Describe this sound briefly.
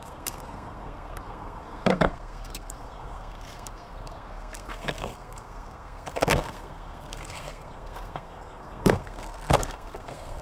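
Kitchen shears snipping through a catfish's fins: a quick run of sharp snips.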